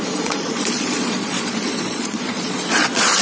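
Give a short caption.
Hammer tapping a plastic wall plug into a hole drilled in a masonry wall.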